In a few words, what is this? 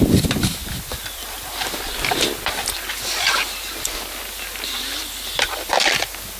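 voices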